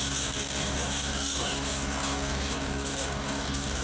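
Steady low mechanical hum of a running motor, with an even background hiss.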